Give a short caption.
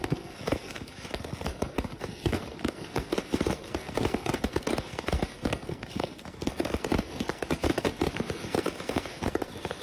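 Fireworks display, aerial shells bursting in a rapid, unbroken barrage of bangs and crackling.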